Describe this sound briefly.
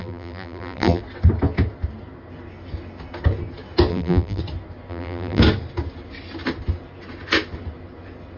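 Hard plastic clicks and knocks as a collapsible mini washing machine is handled: its carry handle lifted and its lid opened. The knocks are irregular, with three sharper ones standing out.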